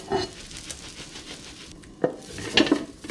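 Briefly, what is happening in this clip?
Cauliflower omelette frying in a pan, with scattered knocks and clinks of the lid, plate and pan.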